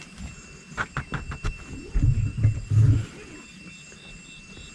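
Insects in hillside vegetation: a steady high thin whine throughout, joined about halfway through by a pulsing chirp repeating about three times a second. A few sharp clicks come about a second in, and some low muffled sounds a little after two seconds.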